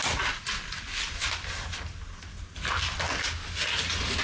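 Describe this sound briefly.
Footsteps on dry ground and dry sticks clattering and crackling as kindling is handled, in irregular bursts.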